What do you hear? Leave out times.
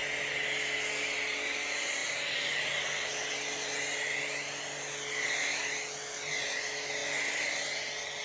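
Starq AWP 2.8 electric pressure washer running steadily with a foam cannon attached, a steady motor hum under the loud hiss of thick foam spraying onto the car body.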